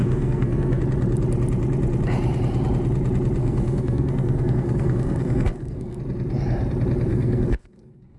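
Boat's outboard motor running steadily at trolling speed, a low, even hum. It drops away abruptly about seven and a half seconds in.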